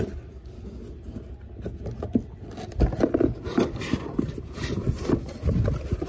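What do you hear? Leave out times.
Cardboard boxes being handled.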